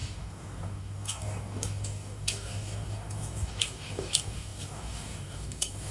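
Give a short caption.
Close-up eating sounds of chicken fried rice eaten by hand: chewing with wet smacks and scattered sharp clicks, over a low steady hum.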